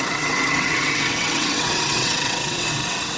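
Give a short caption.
A gouge cutting the outside of a spinning cherry bowl blank on a wood lathe: a loud, continuous hissing scrape of wood being sheared into shavings.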